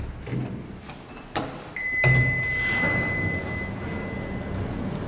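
KONE MonoSpace elevator arriving at a floor: a click about one and a half seconds in, then a single long arrival tone that fades over about three seconds while the doors slide open with a low rumble.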